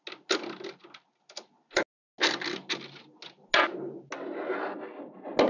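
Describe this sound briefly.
Small magnetic balls clicking and clattering as hands press, lift and set down panels built from them: about six sharp clicks.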